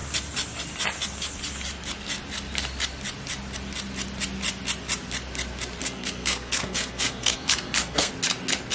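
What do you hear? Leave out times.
An insect calling.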